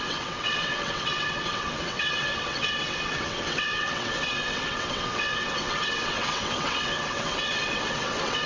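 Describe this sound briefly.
Three-truck Climax geared steam locomotive working past at close range, with rapid pulsing exhaust and a steady high whine. After it.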